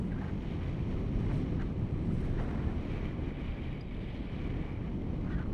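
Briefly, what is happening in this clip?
Wind from the airflow of a paraglider in flight buffeting the selfie-stick camera's microphone: a loud, steady, low rumble.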